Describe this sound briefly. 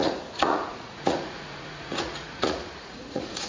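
Chinese cleaver chopping vegetables on a wooden cutting board: irregular sharp knocks as the blade strikes the board, cutting green pepper and scallions.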